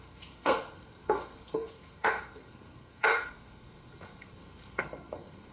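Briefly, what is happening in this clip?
A wooden spatula and glass mixing bowl knocking against each other and a ceramic baking dish as macaroni and cheese is scraped out.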